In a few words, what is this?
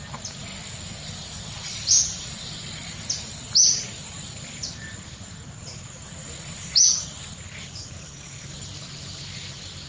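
bird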